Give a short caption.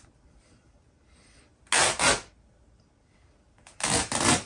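Plush fabric and seams of a large stuffed toy dog being ripped apart by hand.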